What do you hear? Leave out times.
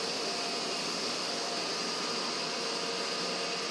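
1985 Heidelberg Speedmaster 102 SP six-colour offset printing press running: a loud, steady mechanical whir with a constant hum underneath.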